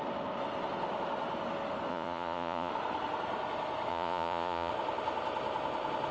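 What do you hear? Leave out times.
Truck engine idling steadily close by, a continuous mechanical drone with a held hum in it.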